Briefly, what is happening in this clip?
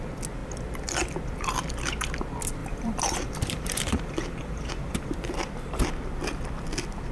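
A person chewing a mouthful of food: scattered short mouth clicks and smacks.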